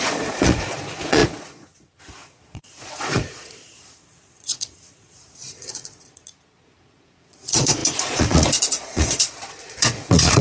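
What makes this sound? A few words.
workshop handling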